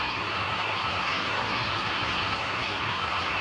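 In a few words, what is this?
engine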